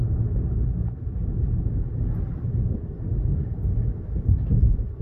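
Steady low rumble of a moving car heard from inside its cabin: road and engine noise while driving.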